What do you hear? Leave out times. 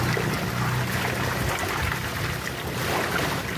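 Pond water sloshing and splashing as a seine net is hauled through the shallows, with many small splashes from fish crowded in the net.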